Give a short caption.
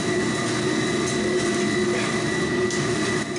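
Forge air blower running, a steady whirring hum with air rushing into the fire, with a few light metallic clicks.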